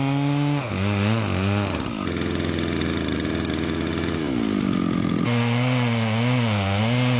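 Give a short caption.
Stihl chainsaw cutting through a log.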